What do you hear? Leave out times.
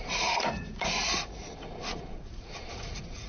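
Irregular rubbing and scraping with scattered sharp knocks, from small engine parts being handled and moved about.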